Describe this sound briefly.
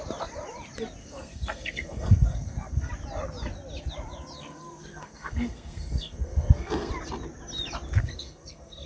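Chickens clucking, with many short high chirps throughout.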